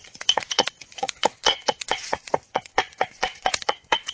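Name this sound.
fire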